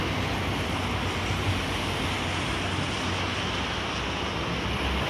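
Diesel engine of a Scania K124 double-decker coach running as the bus moves off, heard as a steady low hum under an even rushing hiss of outdoor noise.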